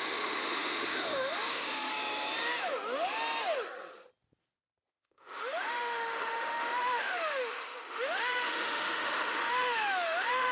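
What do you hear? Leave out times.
Harbor Freight Atlas 80V brushless 18-inch cordless chainsaw cutting through wood. Its high electric motor whine dips in pitch as the chain bites into the log and rises again as it frees up. The cutting comes in several stretches that stop suddenly, with silent gaps between them.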